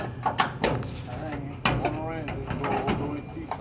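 Indistinct talk between several men, with a few sharp clicks in the first second and a louder knock a little under two seconds in.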